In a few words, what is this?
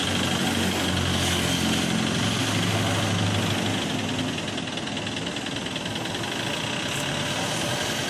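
jeep engine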